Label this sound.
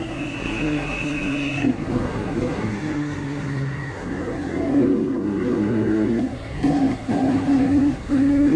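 motorcycle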